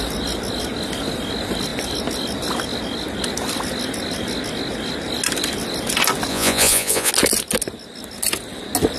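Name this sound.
fish splashing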